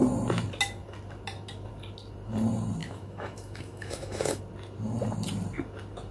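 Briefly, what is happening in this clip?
Eating sounds as broth is sipped from a metal spoon.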